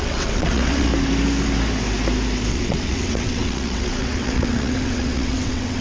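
Wind buffeting the microphone of a chest-mounted action camera, with a steady low motor hum in the background and a few light knocks.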